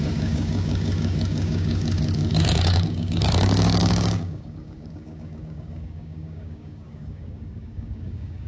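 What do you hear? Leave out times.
A customized 1941 Ford's engine rumbling steadily at low speed.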